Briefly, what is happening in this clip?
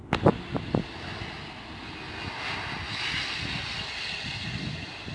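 Distant Boeing 777F turbofan engines at takeoff power during the takeoff roll.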